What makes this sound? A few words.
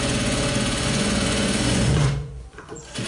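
sewing machine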